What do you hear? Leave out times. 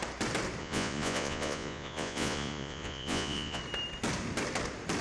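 Fireworks display: aerial shells bursting in rapid, overlapping succession, sharp bangs following each other over a continuous crackle.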